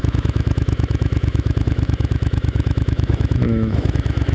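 Suzuki SV1000S's 996 cc 90-degree V-twin idling in gear through open-can aftermarket exhausts, a steady, even beat.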